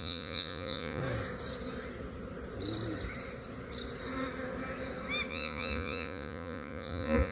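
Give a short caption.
A honey bee swarm buzzing, a steady hum of many bees.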